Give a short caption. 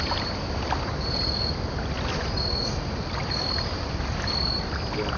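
Steady background ambience: a low rumble under a high hiss, with a faint high chirp repeating at an even pace and a few light clicks.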